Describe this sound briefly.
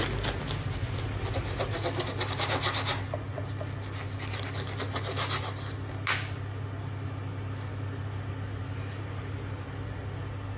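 Serrated bread knife sawing back and forth through the crisp crust of a round loaf on a wooden board, a rapid rasping scrape in two long spells.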